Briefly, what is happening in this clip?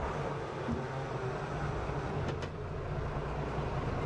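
Schooner's inboard diesel engine starting up and running steadily with a loud mechanical noise.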